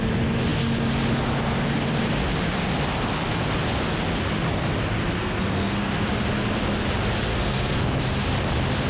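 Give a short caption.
Snowmobile engine idling steadily.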